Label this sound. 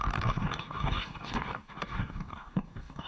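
hog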